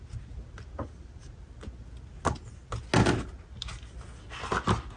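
Pages of a paper sticker book being turned: a few light taps and paper rustles, the loudest a little after three seconds in.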